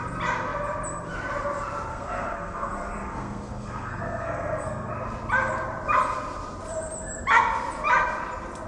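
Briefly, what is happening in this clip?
Several deer hounds baying as they run a deer's track, their calls repeating and overlapping at different pitches.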